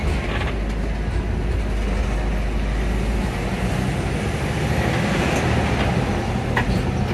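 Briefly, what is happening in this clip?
Iveco bus engine running under way on a winding road, heard from inside the cabin near the driver as a steady hum and road rumble.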